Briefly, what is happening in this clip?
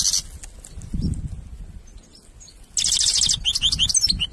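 European goldfinch singing.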